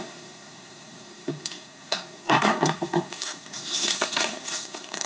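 Small clear plastic toy bag being crinkled and torn open by hand: a few small crackles, then a louder rustle a little past halfway and a quick run of crinkling after it.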